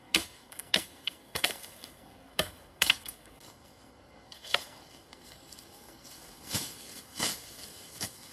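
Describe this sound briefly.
A few sharp cracks.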